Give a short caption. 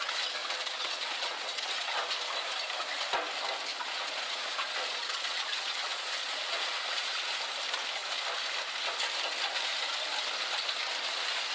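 Zato Blue Devil twin-shaft shear shredder tearing scrap steel, with a continuous loud metallic clatter and clinking as the shredded pieces pour out onto the pile, and a few heavier knocks.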